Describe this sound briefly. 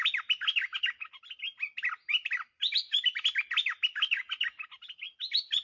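A caged decoy stripe-throated bulbul sings over and over to lure a wild bulbul to the trap.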